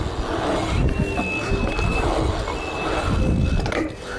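BMX bike rolling over concrete skatepark ramps, tyres rumbling, with a heavy thump about a second in and a sharp knock near the end.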